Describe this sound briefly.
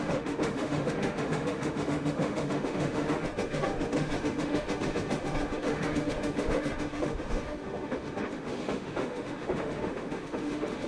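1920 steam yard-switcher locomotive running along the track, heard from its pilot: steady wheel-and-rail running noise with a rapid clickety-clack.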